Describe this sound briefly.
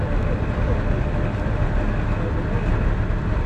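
A LAZ-42021 bus heard from inside its cabin while under way: its engine and the road noise run loud and steady, with a steady whine running through them.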